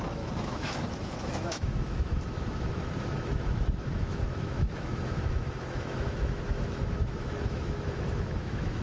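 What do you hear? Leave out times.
Open-topped safari jeep driving on a dirt track: steady engine hum with rumbling road noise and rattles, and wind buffeting the microphone.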